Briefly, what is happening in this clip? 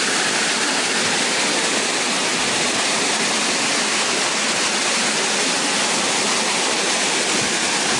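Rushing water of Juney Whank Falls, a small mountain waterfall and its stream, running steadily.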